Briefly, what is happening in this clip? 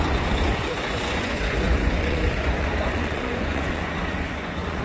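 City street traffic: cars and a bus running close by, a steady low rumble with a few short sharp clicks.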